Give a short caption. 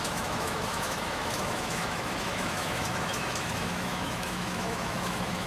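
Steady rain falling, an even hiss dotted with many small sharp drop ticks, during a tornado-producing thunderstorm.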